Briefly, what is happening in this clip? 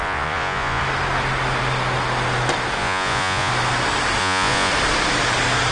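Steady road traffic noise with a low engine hum underneath that shifts in pitch a few times.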